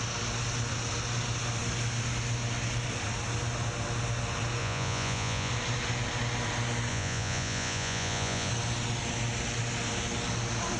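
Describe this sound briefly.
Engine-driven hot air balloon inflator fans running steadily, a loud low hum with a rushing of air as they blow air into the balloon envelopes during inflation.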